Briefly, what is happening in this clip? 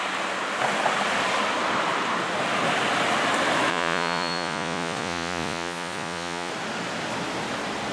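Road traffic on a city street.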